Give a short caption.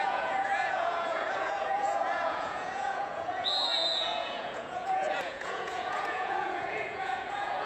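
Several spectators shouting over one another at a wrestling match in a large gym hall.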